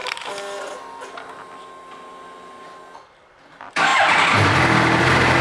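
Ignition of a 2013 Suzuki GSX-R750 switched on with a click, followed by a steady hum of about three seconds from the fuel pump priming. About four seconds in, the inline-four engine starts at once and settles into a steady idle through its aftermarket Yoshimura exhaust.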